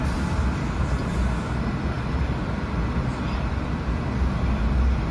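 JFK AirTrain car running, heard from inside the car: a steady low rumble with even running noise.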